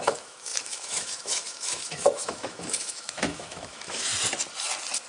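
Light, irregular clicks, taps and scrapes of a gloved hand working at the underside of a dishwasher at floor level, in small bursts with short pauses.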